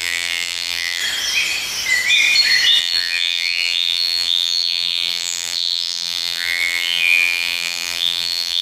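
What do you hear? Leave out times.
Small songbirds chirping and twittering in quick runs of short, high notes, phrase after phrase, over a faint steady hiss.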